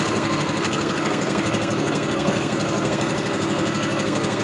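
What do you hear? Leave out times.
Small wooden fishing boat's engine running steadily, its firing a fast, even pulse that does not change.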